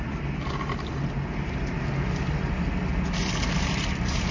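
Steady low hum inside a car cabin. From about three seconds in, a paper food wrapper rustles and crinkles as it is handled.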